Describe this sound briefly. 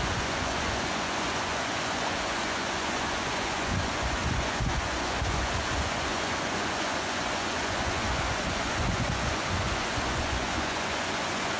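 Shallow river water rushing over rock ledges, a steady rush.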